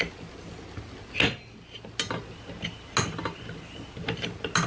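Scattered sharp metallic clicks and taps from an Allen wrench and the blade's locking nut as a blade is fitted and tightened on a mini circular saw, the loudest click about one and a half seconds in.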